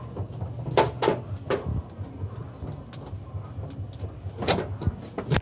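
Several short knocks and clatters over a steady low hum.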